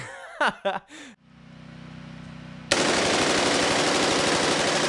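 A fully automatic AR-15-style carbine firing one long continuous burst that starts suddenly about three seconds in. Before it comes a quieter low steady hum.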